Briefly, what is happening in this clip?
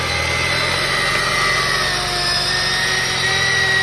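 Electric front winch on a Land Rover Defender 90 reeling in under load to pull the vehicle out of a muddy pond: a continuous motor whine whose pitch wavers and sags with the strain. The engine runs low underneath.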